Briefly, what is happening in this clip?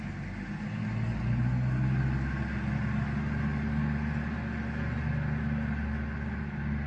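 Crows cawing.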